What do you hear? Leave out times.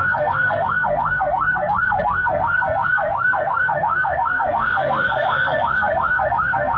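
Ambulance siren on a fast yelp.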